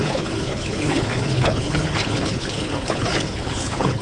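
Crab drop net's rope being hauled in hand over hand over an aluminium boat's gunwale: scattered small knocks and rubbing over a steady low rumble of wind and water.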